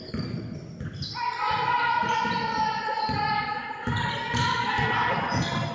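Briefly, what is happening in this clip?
Basketball game in an echoing gym.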